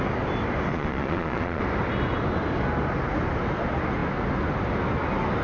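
Steady rushing hum of distant road traffic on the multi-lane road far below.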